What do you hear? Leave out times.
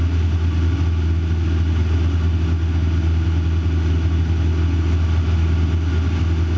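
Van's RV-4 light aircraft's piston engine and propeller droning steadily in flight, heard from inside the cockpit.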